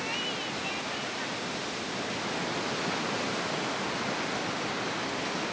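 Ocean surf breaking on a beach: a steady, even wash of noise.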